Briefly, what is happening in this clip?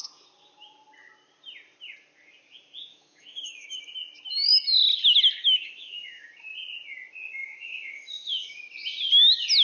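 Songbirds singing: phrases of high chirps, slurred notes and fast trills, separated by short pauses.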